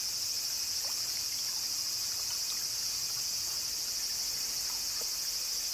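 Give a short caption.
A steady, high chorus of insects, with a faint trickle of spring water and scattered small drips beneath it.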